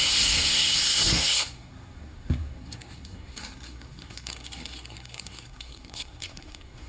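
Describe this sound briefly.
Cordless drill boring holes with a drill bit.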